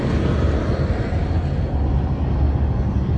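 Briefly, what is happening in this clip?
A road vehicle passing.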